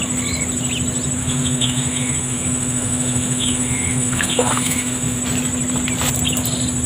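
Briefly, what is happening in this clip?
Steady, high-pitched insect chorus with a fast pulsing trill, with a few short bird chirps over it and some faint clicks.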